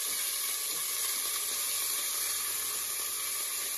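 Diced venison sizzling in very hot oil in a stainless steel pan, a steady frying hiss as the meat is seared to brown it. The pan is hot enough that the oil is smoking.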